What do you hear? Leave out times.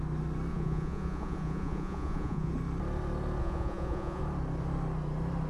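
Suzuki GSX-R150 single-cylinder motorcycle engine running steadily while riding, heard from on the bike.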